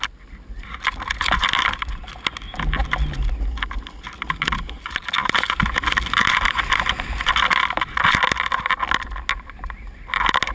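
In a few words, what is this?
snow sliding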